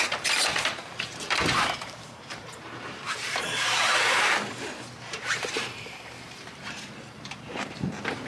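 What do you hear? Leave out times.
Scrapes, clunks and knocks of a heavy touring motorcycle being shoved and leaned over in a pickup truck bed.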